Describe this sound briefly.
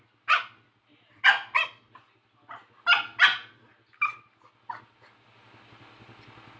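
French bulldog barking in short, sharp bursts, often two or three close together.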